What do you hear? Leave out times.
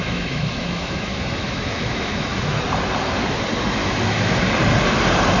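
Freight train rolling past.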